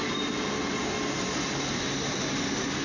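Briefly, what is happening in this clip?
A train approaches and runs past close along the platform.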